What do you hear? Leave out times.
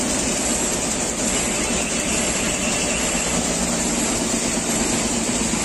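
64-inch multi-needle shuttle quilting machine running, its needle bars stitching with a rapid, even mechanical clatter at a steady level.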